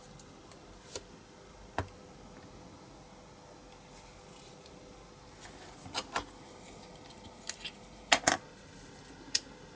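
Scattered small clicks and taps from a diecast model airplane and its small parts being handled on a cutting mat, with a sharper pair of clicks about eight seconds in. In between it is near silent.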